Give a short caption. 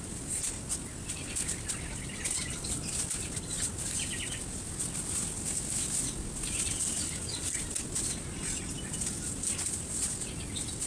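Rustling and scattered clicks of dry leaves as a person handles and gathers them, with short bird calls now and then.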